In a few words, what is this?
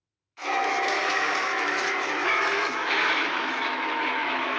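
scream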